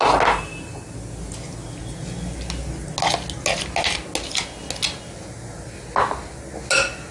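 A plastic spatula and plastic bowls knocking and scraping against a glass mixing bowl as yogurt and cream are scooped onto raw chicken. There are scattered light clicks and knocks, most of them about three to five seconds in.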